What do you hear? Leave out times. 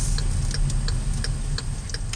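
Car driving, heard from inside the cabin.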